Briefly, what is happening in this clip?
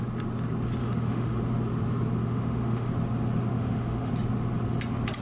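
Steady electric motor hum, most likely the fan set up to cool the spray-welded part.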